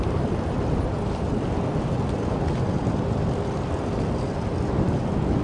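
Wind buffeting the microphone outdoors over open water: a steady, loud low rumble with no clear rhythm.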